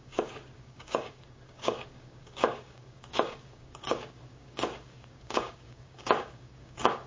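Chef's knife dicing jalapeño peppers on a plastic cutting board: ten even chops at a steady pace, about one every three-quarters of a second.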